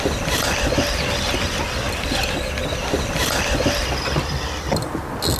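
Wind and water around a small fishing boat, a steady low rumble with scattered light ticks and two sharper clicks, about half a second in and near the middle.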